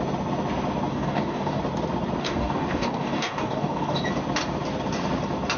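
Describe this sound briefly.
Automatic hallabong-bread baking machine running with a steady mechanical hum as its chain of cast-iron molds advances. Irregular sharp metallic clicks and clanks come from the moving molds and the metal pick lifting the baked cakes out.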